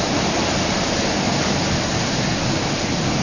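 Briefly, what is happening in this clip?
Automatic roll-over car wash at work: water spray and spinning brushes rushing over a car in a steady noise.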